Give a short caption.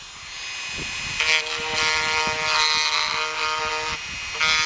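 Dremel rotary tool running at high speed with a pointed bit, grinding down cured Flex-Tec HV epoxy filler at a wooden window-frame joint. A steady high motor whine under rough grinding noise that swells and fades as the bit bites into the epoxy and wood.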